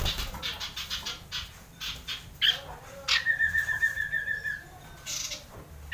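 Common iora singing: a run of short notes, then a long trilled whistle held on one pitch, and near the end a louder, fast trill on one steady pitch, the iora's long roll.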